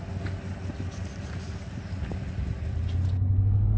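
A vehicle engine idling with a steady low hum. About three seconds in it changes to the louder, steady low rumble of a vehicle driving on a gravel road, heard from inside the cabin.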